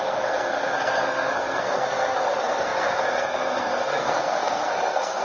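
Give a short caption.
MCI D4500 coach's Detroit Diesel Series 60 diesel engine running, heard from inside the bus.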